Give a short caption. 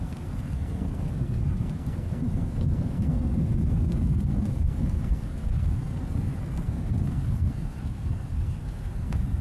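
Steady rain.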